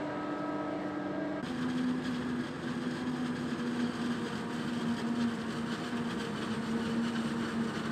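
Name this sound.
farm machinery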